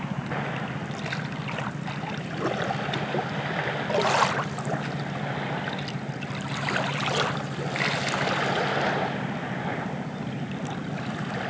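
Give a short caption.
Shallow sea water lapping around a rock, with a few splashes and wet handling noises as a squid is rinsed and cleaned.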